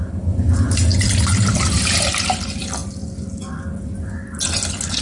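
Water splashing and dripping in a stainless steel saucepan just after it has been poured in, with a few small sharp drips or taps against the steel.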